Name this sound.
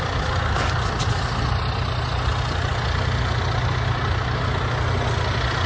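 bulldozer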